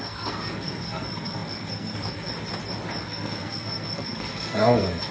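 Insects chirring steadily: a high-pitched, rapidly pulsing trill. A man's voice comes in briefly near the end.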